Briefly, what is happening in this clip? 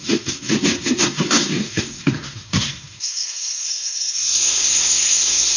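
Wood being rubbed and sanded by hand in repeated strokes. The sound comes in several short stretches that start and stop abruptly.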